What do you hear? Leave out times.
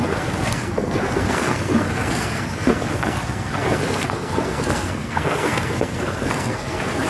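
Floodwater on a road splashing and sloshing, with many short sharp splashes over a steady low engine hum.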